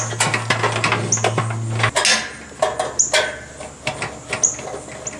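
Screws being turned out by hand from the sheet-metal shield of a portable propane water heater: clicks and metal clinks from the screwdriver, with short high squeaks as the screws turn. A steady low hum runs underneath and cuts off suddenly about two seconds in.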